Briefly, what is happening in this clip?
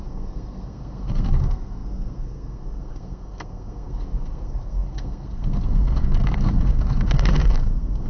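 Steady low rumble of a car driving, road and engine noise heard inside the cabin.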